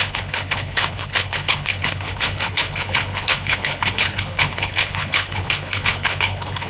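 Pepper mill grinding black pepper over a pan of chicken: a fast run of sharp, dry clicks, about six a second, with no let-up.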